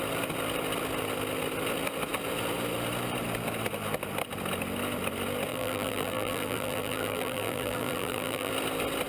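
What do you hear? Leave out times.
Onboard go-kart engine running hard around a dirt oval.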